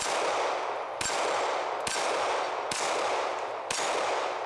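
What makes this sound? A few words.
pistol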